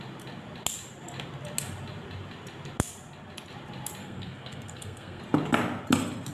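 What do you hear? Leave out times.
Pliers nibbling away the edge of a scored photochromic glass lens: scattered sharp little clicks and crunches of glass chipping off.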